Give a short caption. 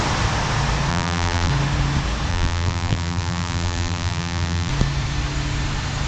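Steady traffic noise carried into a tiled pedestrian underpass, with a low steady hum that breaks off now and then.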